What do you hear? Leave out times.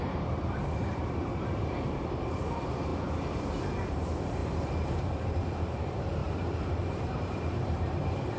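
Puzhen A-type electric metro train running underground, heard inside the passenger car: a steady low running noise from wheels and running gear, with a faint steady high tone over it.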